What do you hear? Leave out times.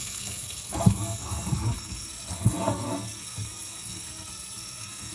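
Water from a kitchen sink hose sprayer running steadily, rinsing shampoo off a small dog's coat into a stainless steel sink.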